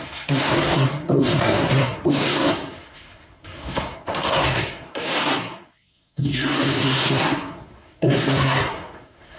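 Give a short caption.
Putty knife scraping wood filler across a wooden door frame in about a dozen uneven strokes.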